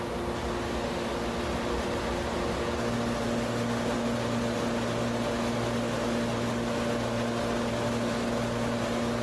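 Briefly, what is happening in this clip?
GBRf Class 92 electric locomotive 92020 standing with its cooling blowers and electrical equipment running: a steady hum of several held tones over an even hiss.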